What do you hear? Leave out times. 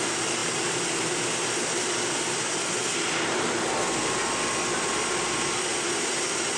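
Wind buffeting the microphone.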